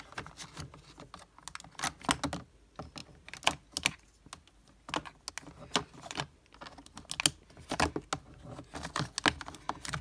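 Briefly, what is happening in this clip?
Plastic blush compacts clicking and clattering against one another and a plastic mesh basket as they are handled and stood in a row: irregular small knocks with a few short pauses.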